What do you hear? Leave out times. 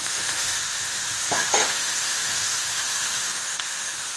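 Onions, tomatoes and curry leaves sizzling in hot oil in a non-stick kadai, with raw chicken pieces added and stirred in with a wooden spatula. The steady sizzle slowly grows louder.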